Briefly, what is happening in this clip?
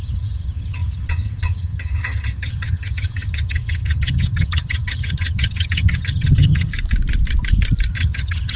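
Eggs being beaten by hand in a small steel bowl.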